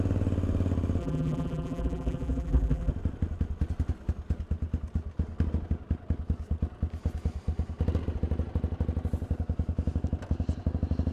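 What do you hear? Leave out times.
Motorcycle engine running steadily under throttle.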